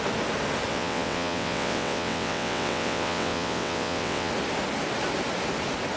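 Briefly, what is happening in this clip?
A waterfall's water rushing, a steady even roar of falling water with no let-up.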